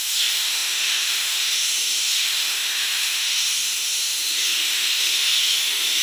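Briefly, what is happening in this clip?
A continuous hiss that swells and eases in waves, with a few short sharp clicks.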